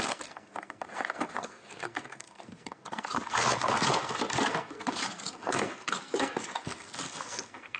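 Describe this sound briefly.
Clear plastic shrink-wrap and a foil trading-card pack crinkling and tearing as a box of baseball cards is unwrapped and the pack is pulled open, an irregular run of crackles and sharp clicks.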